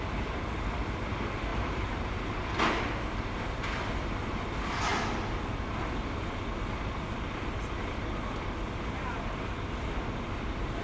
Hirtenstraße, München, Deutschland - from the balcony, at night, in the street cars are unloaded from a transporter